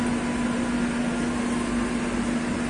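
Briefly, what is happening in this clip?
Steady hum inside a Madrid Metro Line 2 carriage standing at a station: the car's onboard equipment running, with one low even tone over a constant noise.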